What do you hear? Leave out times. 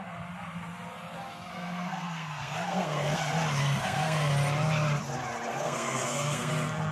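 Drift cars sliding through a corner, their engines revving up and down over the screech of spinning, sliding tyres.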